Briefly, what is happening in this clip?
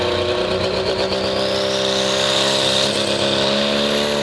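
Dodge Ram's turbocharged Cummins inline-six diesel pulling a weight sled at full throttle.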